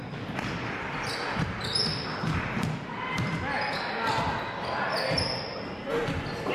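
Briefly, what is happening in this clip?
Basketball being dribbled on a hardwood gym floor, with sneakers squeaking in short high chirps and voices calling around the court.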